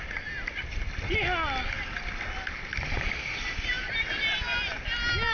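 Kayak running through foaming whitewater: a steady rush of water with a few paddle splashes. A falling shout of "Yeehaw!" comes about a second in, and more voices call out near the end.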